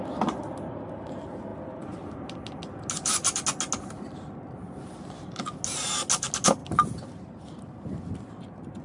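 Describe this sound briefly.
Cordless drill-driver running in short bursts to drive screws into wood, among knocks and clatter of parts being handled on a wooden workbench.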